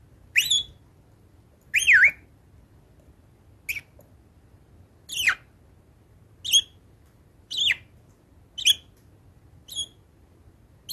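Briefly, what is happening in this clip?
Bourke's parakeets calling.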